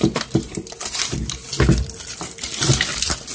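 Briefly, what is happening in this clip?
Clear plastic wrapping film crinkling and tearing in irregular crackles as it is peeled by hand off a plastic toy basket.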